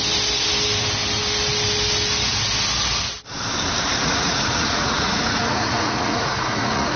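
Märklin H0 model trains running on the layout's metal track: a steady rolling and motor noise. It drops out for a moment a little over a third of the way in, then carries on slightly quieter.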